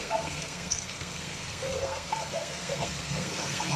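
Heavy rain falling on a road and puddles, with motorbikes passing on the wet road; a motorbike's engine rumble grows louder near the end.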